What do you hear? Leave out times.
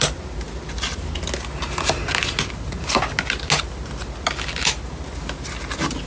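Tarot cards being dealt and laid down one at a time on a cloth-covered table, each card a crisp snap.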